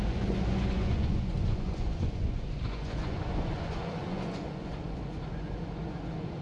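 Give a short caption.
Toyota LandCruiser 80 Series under way, its engine running steadily with road noise.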